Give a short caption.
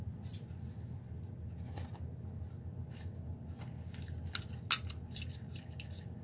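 Rustling, crinkling and clicking of a homemade paper-and-card gauntlet prop being handled, with scattered small clicks over a steady low hum.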